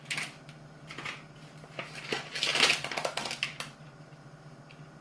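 Plastic packaging being handled, rustling and crinkling in irregular bursts that are loudest about three seconds in, over a steady low hum.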